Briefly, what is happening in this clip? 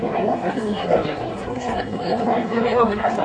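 Many people chatting at once: the overlapping conversation of a crowd, with no single voice standing out.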